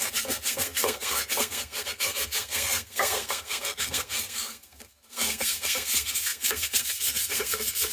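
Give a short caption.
Green scrubbing sponge scrubbed hard back and forth over the grimy floor of a Maytag Bravos MCT washer's wash basket and into the crevices around its centre hub, in quick repeated strokes.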